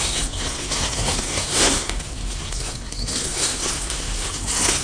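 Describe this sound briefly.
Plastic packaging crinkling and rustling in irregular bursts as a courier mailer and the clear plastic wrap of a garment are handled and pulled open.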